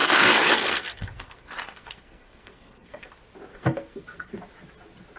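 Unboxing handling noise: a burst of plastic and foam packaging rustling, then quiet small clicks and one sharper knock about three and a half seconds in as the rack-mount receiver is lifted out of its foam insert.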